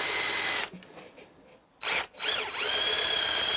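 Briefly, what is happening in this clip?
Cordless drill running a 5.5 mm bit through the pilot hole in a steel strimmer shaft, with a steady whine.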